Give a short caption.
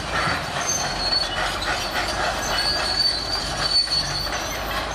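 Shantui SD22 crawler bulldozer's diesel engine running under load while its steel tracks squeal and clank over and over as it drives and pushes rock and dirt with its blade.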